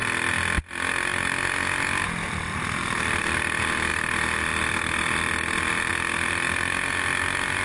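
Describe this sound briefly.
Single-cylinder four-stroke clone racing-kart engine running hard, heard from on board, its pitch rising and falling in slow waves as the revs change.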